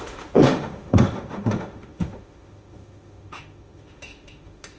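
Several sharp knocks and thuds of tools and parts being handled, the loudest about half a second in and again about a second in, followed by a few light clicks.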